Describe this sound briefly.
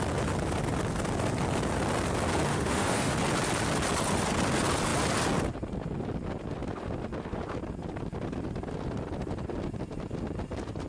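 Wind rushing over the microphone of a moving Suzuki V-Strom motorcycle.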